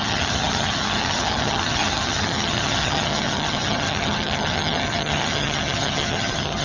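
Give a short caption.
Paramotor engine running steadily on the ground with its propeller spinning.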